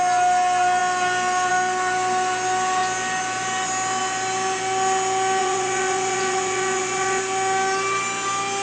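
Electric rotary tool spinning a small cutter in a rose engine cutting frame, running with a steady high whine as it cuts a wavy rosette pattern into the wood.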